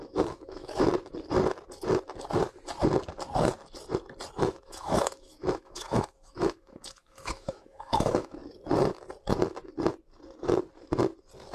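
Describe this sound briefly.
Ice cubes being bitten and chewed.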